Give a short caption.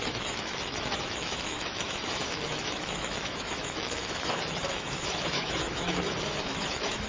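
Steady, even background hiss with no speech, unchanged throughout.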